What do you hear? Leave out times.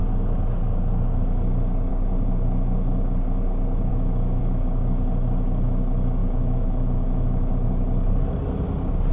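Güleryüz Cobra GD 272 city bus running steadily at an unchanging engine speed.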